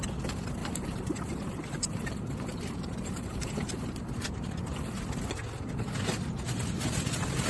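A steam iron sliding and knocking lightly on an ironing board as clothes are handled, with one sharper click about six and a half seconds in, over a steady low background rumble.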